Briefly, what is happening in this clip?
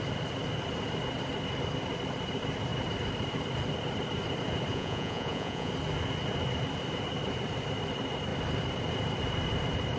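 Mobile crane's engine running steadily while it holds a suspended rooftop air-conditioning unit, a low rumble with a steady high whine over it.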